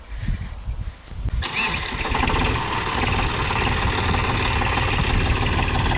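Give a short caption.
John Deere 5050D tractor's three-cylinder diesel engine.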